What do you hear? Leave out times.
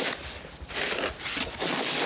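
Two snow shovels scraping and pushing snow across a paved driveway, in irregular overlapping strokes.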